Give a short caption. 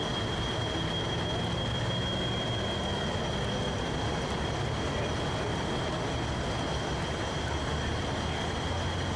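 Heavy wrecker's diesel engine running under load while its winch lines pull an overturned garbage truck upright, with a steady high-pitched whine over the engine.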